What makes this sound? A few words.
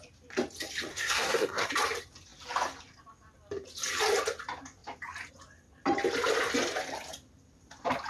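water splashing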